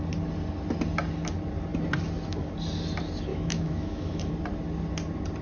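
Mahjong tiles clicking as they are drawn and discarded on the felt of a mahjong table: irregular sharp clacks, with a brief scrape about two and a half seconds in, over a steady low hum.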